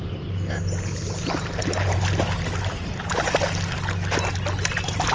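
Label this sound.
splashing water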